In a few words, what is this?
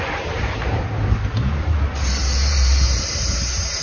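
forklift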